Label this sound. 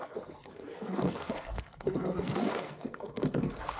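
kayak paddle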